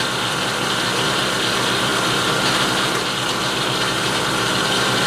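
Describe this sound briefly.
Vertical milling machine running.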